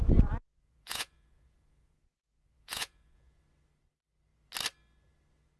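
Three single camera shutter clicks, about two seconds apart, with near silence between them.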